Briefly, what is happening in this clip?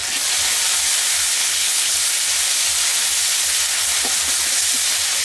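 Spice paste sizzling as it fries in mustard oil in an aluminium kadai, stirred with a metal spatula: a steady frying hiss.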